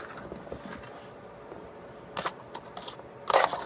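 Light clicks and taps of plastic blister packaging being handled and set down, with two louder short crinkles about two and a half and three and a half seconds in.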